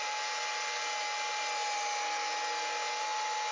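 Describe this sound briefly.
Electric tabletop tile saw running steadily as its blade slowly grinds through a tile to finish an L-shaped notch cut.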